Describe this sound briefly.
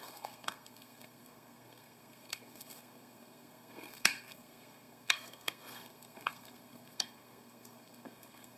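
Metal fork and knife clinking and scraping against a ceramic baking dish while cutting into a baked lasagna.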